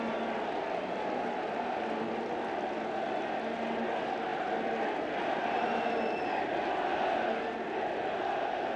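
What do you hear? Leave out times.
Football stadium crowd chanting and singing together, a steady mass of voices with no break.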